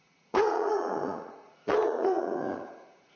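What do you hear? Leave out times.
Basset hound barking again and again.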